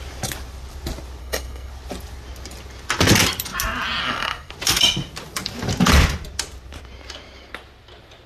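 Footsteps, then a screen door and an entry door being opened: a couple of loud knocks and latch clicks with a rasping creak between them, about halfway through.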